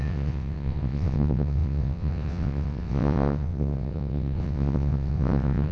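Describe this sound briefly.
Wind rushing over the microphone of a paraglider pilot in flight: a steady low rush of airflow, with a few short, sharper gusts.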